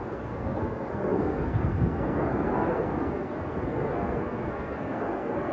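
Jet noise from a twin-engine widebody airliner flying a steep banking turn overhead: a steady rushing roar that grows a little louder and brighter near the end.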